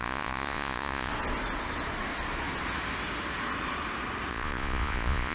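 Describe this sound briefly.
Jet engines of a four-engine airliner running at low power while taxiing, a steady rumble and hiss.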